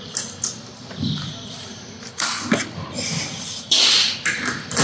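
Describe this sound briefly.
Irregular knocks, taps and clinks of metal tools and parts being handled.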